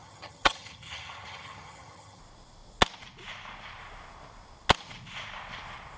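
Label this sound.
rifle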